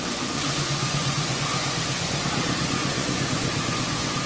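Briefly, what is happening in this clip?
A distant engine running steadily, a low hum with a faint higher whine, slowly growing louder.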